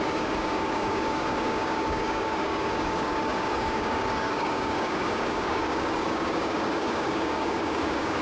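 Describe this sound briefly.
Passenger train running: a steady rumble with a steady whining hum over it.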